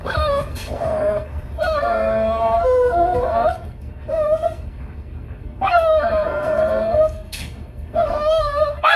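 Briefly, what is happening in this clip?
A Shih Tzu whining and howling in a series of long, wavering, high-pitched cries with short breaks between them. It is crying to get at a cat outside the window.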